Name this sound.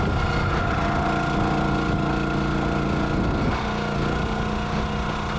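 log splitter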